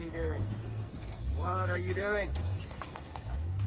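A pickup truck's engine labouring as it shoves a box trailer through small trees, with branches cracking and snapping from about three seconds in. Over it, a person gives two long, wordless shouts.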